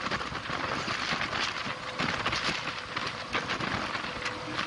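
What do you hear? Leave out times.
Wind rushing and buffeting against the microphone from a moving vehicle, over steady road noise, with a faint steady hum and frequent crackles.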